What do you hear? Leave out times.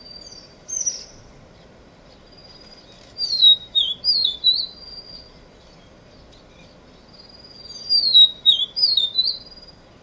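Small songbirds chirping and singing in quick high whistled phrases that sweep up and down.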